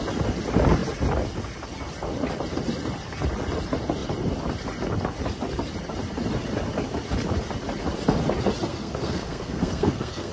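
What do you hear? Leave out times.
LSWR T3 class 4-4-0 steam locomotive No. 563 running under way, heard close up from the cab side: a steady rush of steam and running noise.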